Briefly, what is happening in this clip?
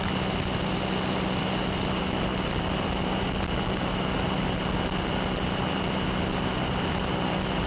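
Kolb Firefly ultralight's engine and propeller droning steadily in cruise flight.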